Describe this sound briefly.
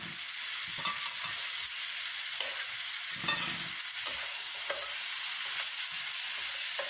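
Pork chops with onions and tomatoes sizzling steadily in an electric frying pan, with scattered clicks and scrapes of a fork and spatula turning and stirring them.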